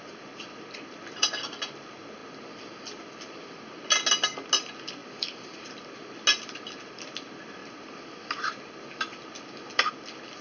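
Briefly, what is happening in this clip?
Cutlery clinking and scraping against a bowl and plates while eating.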